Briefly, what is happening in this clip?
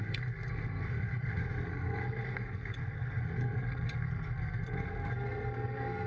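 Polaris RZR side-by-side engine running under way, heard from inside the open cab.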